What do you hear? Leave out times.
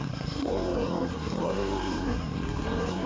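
Dirt bike engine running under the rider.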